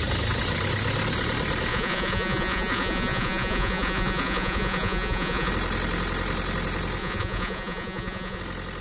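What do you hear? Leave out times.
The four-cylinder diesel engine of an Isuzu Elf NHR69 truck idling steadily.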